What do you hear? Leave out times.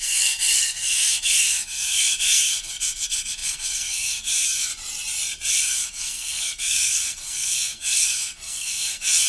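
A steel knife blade being sharpened on a Naniwa Professional 600 grit whetstone: rapid, rhythmic back-and-forth scraping strokes of steel on stone.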